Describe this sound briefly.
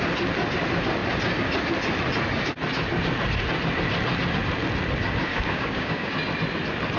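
Steam locomotive starting away, its exhaust chuffs coming ever faster until they blur together, with steam hissing.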